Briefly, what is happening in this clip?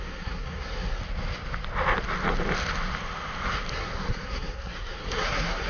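Gusty wind buffeting the camera's microphone: a loud, low rumble that rises and falls.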